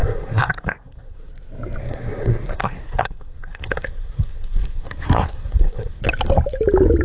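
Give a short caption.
Underwater water noise, a low rush with gurgling, broken by many scattered sharp clicks and knocks as a speared hogfish and the spear are handled.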